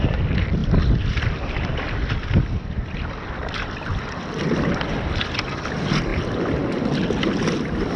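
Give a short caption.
Wind buffeting the microphone and water rushing and splashing against a surfski's hull as it moves through choppy sea.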